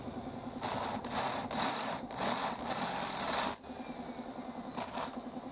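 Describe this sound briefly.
Electric drill boring a dowel hole into an aluminium motorcycle crankcase at a stripped stud hole.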